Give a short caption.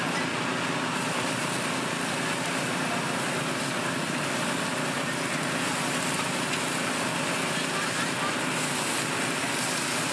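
Steady street-stall din of many voices and traffic around a charcoal satay grill, with the hiss of meat and oil sizzling over the coals.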